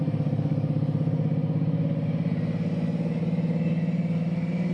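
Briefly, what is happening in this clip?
Class 55 Deltic locomotive D9009 pulling away under power, its twin Napier Deltic two-stroke diesel engines giving a loud, steady drone that slowly rises in pitch as it gathers speed.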